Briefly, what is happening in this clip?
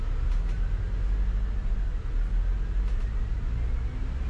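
Double-decker bus under way, heard from its upper deck: a steady low engine rumble, a faint whine that climbs in pitch several times as the bus accelerates, and scattered clicks and rattles.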